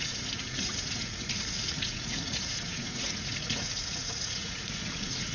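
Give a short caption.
Kitchen tap running into a stainless steel sink.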